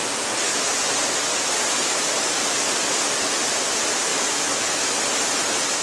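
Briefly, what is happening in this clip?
Waterfall rushing steadily: an even, unbroken noise of falling water that holds at the same level throughout.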